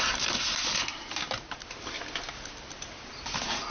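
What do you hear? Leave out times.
Utility knife scraping and slicing through packing tape on a cardboard box, with clicks and rustles of hands on the cardboard.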